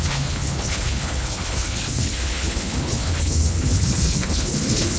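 Steady high hiss of outdoor ambience with a low rumble of wind on the microphone, and a few faint chirps.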